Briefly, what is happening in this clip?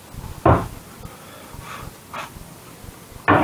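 Scattered clinks and knocks of a spoon, a stainless steel saucepan and a wooden chopping board being handled in a kitchen.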